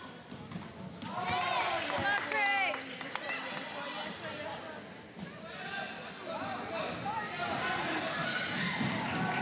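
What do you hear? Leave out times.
Basketball bouncing on a gym floor during a game, with many voices of spectators and players talking and shouting over it.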